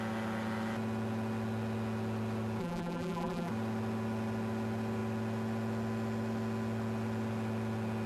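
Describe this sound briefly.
Caprice 21 ultralight's engine and propeller running steadily in cruise flight, heard from inside the cockpit.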